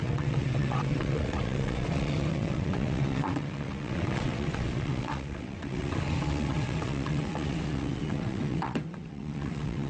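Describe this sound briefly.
Plastic scoop scraping grated coconut out of a coconut-grating machine's metal lid into a metal basin, with a few sharp knocks of scoop on metal, over a steady low motor hum.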